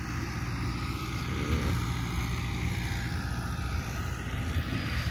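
Fiat 640 tractor's diesel engine running steadily while it pulls a rotavator through a field: a constant low engine hum with rough noise over it.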